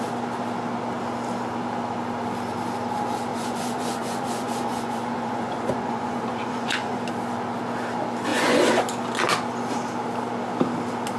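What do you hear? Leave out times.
Rotary cutter strokes cutting through quilt batting and backing along a trimming ruler on a cutting mat.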